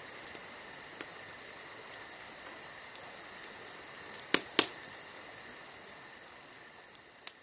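Night insects, crickets, trilling steadily in a high, fast-pulsing chorus. About four and a half seconds in, two sharp cracks come close together, the loudest sounds here.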